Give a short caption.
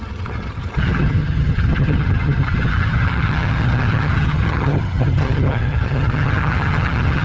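Wind buffeting the microphone and mountain bike tyres rumbling over a dirt trail as the bike rolls at speed.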